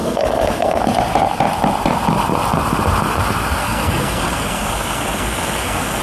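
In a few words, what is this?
eating and pouring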